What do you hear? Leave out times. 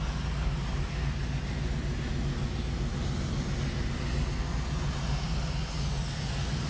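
1970 Chevrolet Camaro Z28's V8 engine idling steadily.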